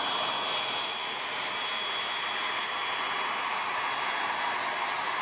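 Steady aircraft engine noise: an even rushing hiss with a thin, high whine held at a constant pitch.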